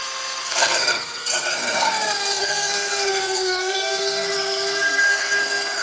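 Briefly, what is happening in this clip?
Rotary tool (Craftsman, Dremel-type) with an abrasive cutoff wheel cutting through rusty sheet steel. It makes a high motor whine that sags in pitch as the wheel bites into the metal and climbs back as it frees, with a couple of short breaks.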